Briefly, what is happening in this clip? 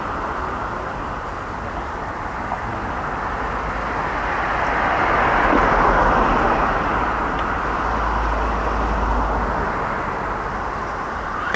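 Road traffic passing.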